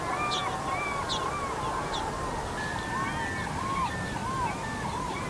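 A flock of birds calling faintly: many overlapping short, arched, honk-like calls, with a few quick high chirps mixed in.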